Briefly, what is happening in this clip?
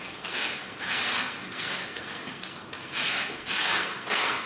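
Painted paper strips rustling and sliding against one another as they are woven together by hand, in irregular short bursts.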